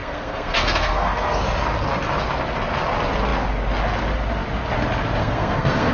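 Busy street noise with a low engine rumble from passing traffic, and one sharp clack about a second in.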